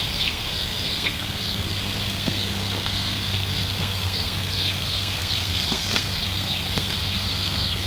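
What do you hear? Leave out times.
Young chickens peeping.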